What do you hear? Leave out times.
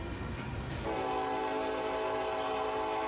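Coal hopper cars rolling past, with a steady rumble of wheels on the rails, while a locomotive air horn sounds separate blasts over it.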